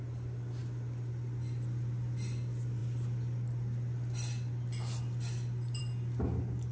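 A steady low hum, with scattered light metallic clinks from a small dog's collar tag as the dog moves about, and a soft thump near the end.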